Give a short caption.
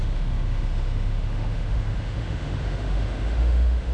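A 4x4 driving slowly along a rocky gravel trail: a steady low rumble of engine and road noise.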